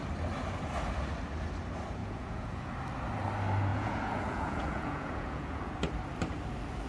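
Porsche 911's flat-six engine as the car drives past at low speed through city traffic, its sound swelling about three and a half seconds in as it goes by and then fading away, over steady street traffic noise.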